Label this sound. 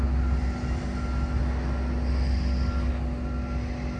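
reversing alarm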